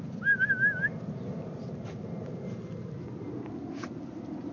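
A dachshund puppy gives one short, wavering whine near the start, over a low steady rustle of pawing and digging in loose soil.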